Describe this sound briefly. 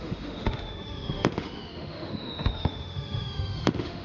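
Aerial fireworks shells bursting in a steady run of sharp bangs over a low rumble.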